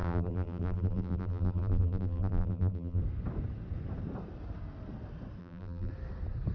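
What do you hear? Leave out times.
Wind rushing over the microphone of a Sur-Ron electric dirt bike riding at speed, with tyre and road noise underneath.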